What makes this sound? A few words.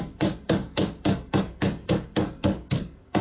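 hammer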